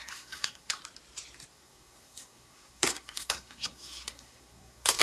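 Tarot cards being drawn from the deck and fanned out by hand: faint, scattered flicks and slides of card stock, with a few clearer ones about two and a half seconds in and near the end.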